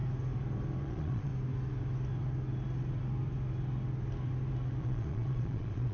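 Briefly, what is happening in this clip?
Farm machinery's engine running steadily under way, a constant low drone that does not rise or fall in speed.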